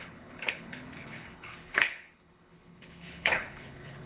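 Raw pork chops being handled and laid into a glass bowl: soft handling noise broken by three sharp knocks against the bowl, the loudest about halfway through.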